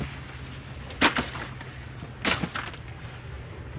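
Sharp knocks and thuds of a hard-sided Yeti cooler being handled and opened, one about a second in and another about two and a half seconds in, over the steady low hum of idling boat outboards.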